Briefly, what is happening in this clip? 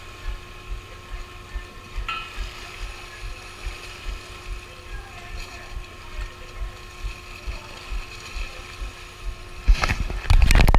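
A motor running steadily with a low, even throb.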